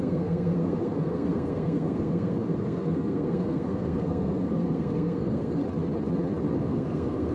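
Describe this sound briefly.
Steady cabin noise of a jet airliner in flight, the engines and airflow heard from a window seat over the wing: an even, low-pitched roar with a faint steady hum and no change throughout.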